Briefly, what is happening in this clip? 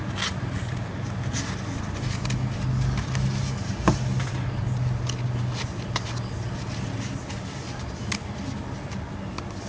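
Plastic cards being slid in and out of the slots of a fabric card holder and handled on a desk: scattered light clicks and scrapes, in clusters, over a low steady hum.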